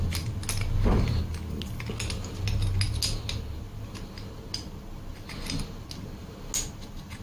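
Allen key turning the CO2 cylinder screw in the grip of an Umarex Beretta M9A3 air pistol, tightening it to lock in a 12-gram CO2 cylinder: faint, scattered metallic clicks and scrapes.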